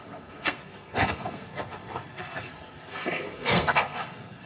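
Cabin door of a 1956 Piper Tri-Pacer being unlatched and opened. The push-button latch clicks a couple of times in the first second or so, then the door clatters loudly as it swings open about three and a half seconds in.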